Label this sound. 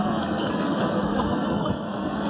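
train horn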